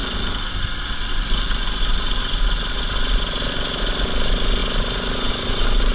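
Bajaj Pulsar RS200's single-cylinder engine running steadily as the bike rides along a rough dirt track, with wind rumbling on the microphone.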